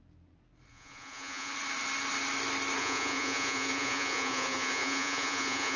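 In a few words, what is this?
rotary tool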